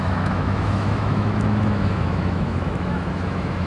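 A motor vehicle's engine running steadily, a low drone, over the hiss of road traffic.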